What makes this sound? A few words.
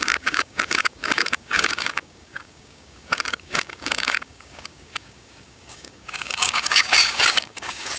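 makeup scraping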